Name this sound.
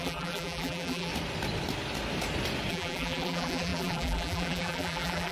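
concrete float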